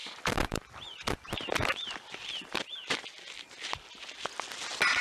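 Footsteps on a path, irregular sharp steps and scuffs, with a small bird giving about five short rising-and-falling chirps between a half and two and a half seconds in. A hiss starts near the end.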